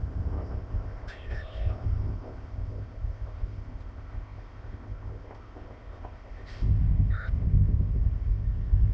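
Low rumble of a parked diesel locomotive idling, heard through an open car window over wind and road noise as the car drives slowly past. It grows louder about six and a half seconds in as the locomotive is passed close by.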